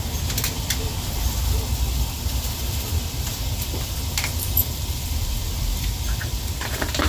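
Scattered light clicks and taps of spice containers and utensils being handled while food is seasoned, over a steady low hum.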